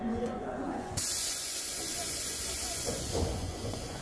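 Tobu 8000 series train's compressed-air system venting: a steady whine is cut off about a second in by a sudden loud hiss of air, which lasts about three seconds.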